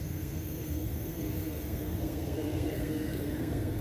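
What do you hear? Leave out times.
Double-stack intermodal freight train rolling past: the steady low rumble of loaded well cars' steel wheels on the rails.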